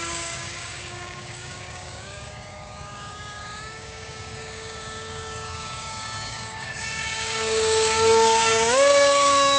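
Electric motor and propeller of an FF-23 foam-board RC plane whining in flight, its pitch climbing in steps with the throttle. About eight and a half seconds in it jumps sharply higher and louder as the plane hovers low over the grass.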